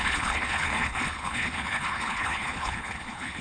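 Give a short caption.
Steady wind rush on a GoPro's microphone at road-cycling speed.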